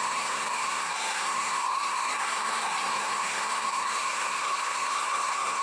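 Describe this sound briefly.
Electric drive motor of a high-powered mobility scooter whining at a steady high pitch as its rear tyre spins in a smoky burnout, over a hiss of tyre noise.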